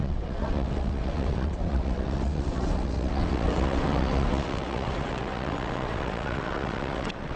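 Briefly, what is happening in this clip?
Passenger train carriage running along the tracks, heard from inside.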